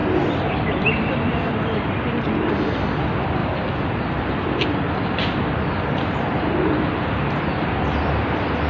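Soft low animal calls, each rising and falling, a second or more apart, over steady background noise, with a short high chirp about half a second in and two sharp clicks around four and a half seconds in.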